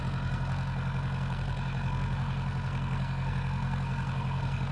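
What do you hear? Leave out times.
Freshly rebuilt Yanmar 4JH3E four-cylinder marine diesel running steadily at idle.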